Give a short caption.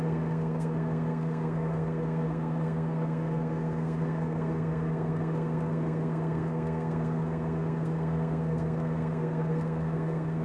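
Airbus A320-232 cabin in flight: the steady drone of its IAE V2500 turbofan engines, with a strong low hum and several fainter steady tones over an even rush of noise.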